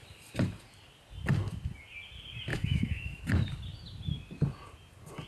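Footsteps on wooden stairs and boardwalk, one heavy step about every second, with birds chirping in the background.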